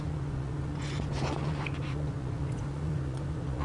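Close-up eating sounds: a bite of sashimi and rice taken from a chirashi bowl with chopsticks, then chewed with soft mouth noises. A single light click about a second in, from the chopsticks against the bowl, over a steady low hum.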